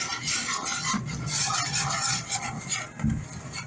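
A whisk scraping and rubbing around a stainless steel skillet in irregular strokes, stirring seasoned flour into the hot fat to start a gravy. There is a soft knock about three seconds in.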